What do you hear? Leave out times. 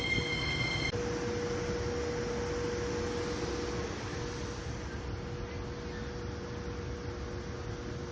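Electric commuter train sounds: a few high steady tones and a couple of sharp clicks.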